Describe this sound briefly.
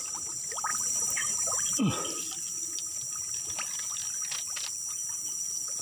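Light trickling and small splashes of shallow swamp water, with scattered small ticks.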